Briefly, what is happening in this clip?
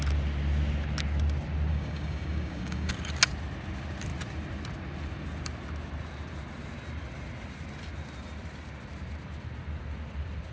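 Freight cars of a Norfolk Southern mixed freight rolling past, steel wheels clattering on the rails with a high wheel squeal.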